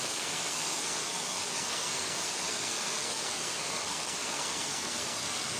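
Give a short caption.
Hand-held hair dryer running steadily, blowing a constant rush of air while hair is blow-dried.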